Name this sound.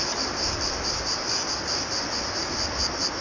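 cicada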